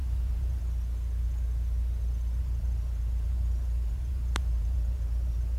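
Steady low background rumble, with one sharp click about two-thirds of the way through and two faint ticks near the end.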